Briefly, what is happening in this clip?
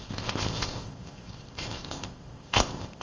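Trading cards being handled by hand on a mat.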